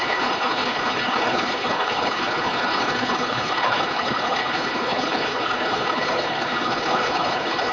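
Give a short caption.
ACER 1760 geared-head engine lathe running steadily under a cut, its tool turning the hardened Stellite tip of a forging punch (mid to high 50s Rockwell C).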